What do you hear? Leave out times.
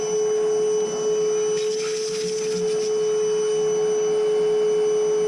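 Vacuum cleaner motor running with a steady whine.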